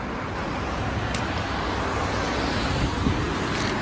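Wind rumbling steadily on the microphone.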